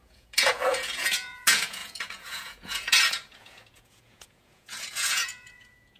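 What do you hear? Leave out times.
Old metal hand tools, sickles and hooked blades, being handled and shifted on a tile floor, clanking and scraping against each other and the tile in a series of irregular bursts, some with a short metallic ring.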